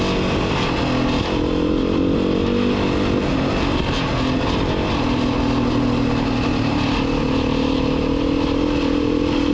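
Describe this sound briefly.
A vehicle engine running steadily, its pitch drifting slightly up and down, with a steady rushing noise over it.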